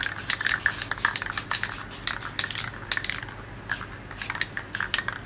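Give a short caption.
Aerosol spray-paint can hissing as it sprays, full of short crackling spits.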